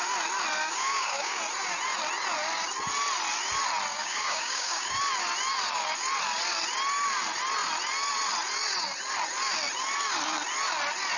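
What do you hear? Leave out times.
Handheld electric rotary grinder with a small burr, running against birch wood. Its motor pitch wavers up and down as it is pressed into the carving and eased off.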